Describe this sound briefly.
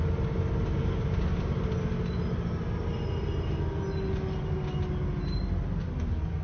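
Dennis Trident double-decker bus's diesel engine and driveline heard from inside the lower deck: a loud low drone with a steady whine.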